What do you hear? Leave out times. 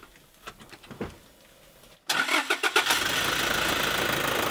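A run of scattered clicks and knocks.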